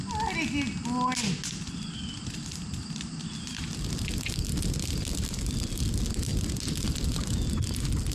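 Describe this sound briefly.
Brush-pile fire crackling and popping, over a low rumble of wind on the microphone.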